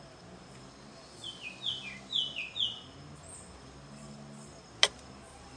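A bird calls in a quick run of short chirps, each stepping down in pitch, starting about a second in, over faint steady insect chirping. About four and a half seconds in there is a single sharp click, the loudest sound.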